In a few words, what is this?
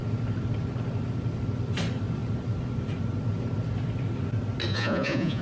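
plastic bottle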